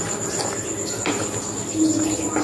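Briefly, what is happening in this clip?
Wooden ladle stirring a thick coconut chicken curry in a clay pot, knocking against the pot's side now and then with a few sharp clicks.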